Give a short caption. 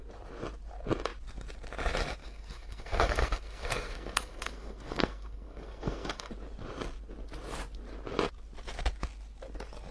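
Close-miked biting and chewing of hard crushed ice.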